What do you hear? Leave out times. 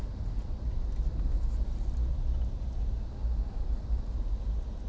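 Steady low rumble of a moving vehicle heard from inside.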